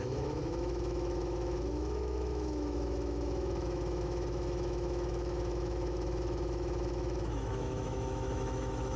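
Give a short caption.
A boat engine running steadily with a deep hum and a few sharp knocks.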